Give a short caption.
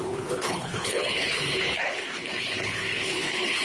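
Masala and yogurt-marinated mutton sizzling in hot oil in a steel pressure cooker, with scattered knocks of a utensil on the pot.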